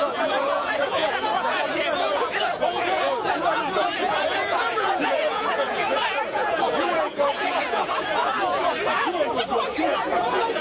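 Several people talking over one another: continuous, overlapping chatter with no clear words.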